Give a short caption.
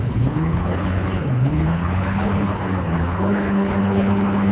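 Jet ski engine running hard over waves.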